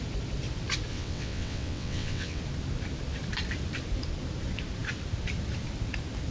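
Deer moving and feeding in dry weeds, heard faintly as scattered irregular clicks and rustles of stems and leaves over a trail camera's steady low hiss.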